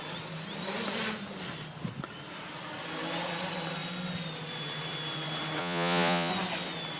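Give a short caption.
Changeling multicopter's electric motors and propellers buzzing steadily in flight, with a high steady whine on top.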